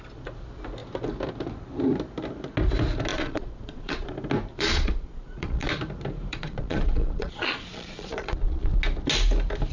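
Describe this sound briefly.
Clear hard-plastic lightstick carrying case being handled, the lightstick set into its moulded tray and the case shut.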